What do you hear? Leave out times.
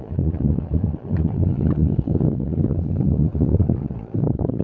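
Wind buffeting the phone's microphone at sea: a loud, low, gusting noise that swells and dips.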